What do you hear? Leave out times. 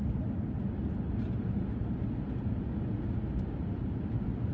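E6-series Komachi shinkansen running along a viaduct, heard inside the passenger car: a steady low rumble of wheels, track and air that holds unchanged throughout.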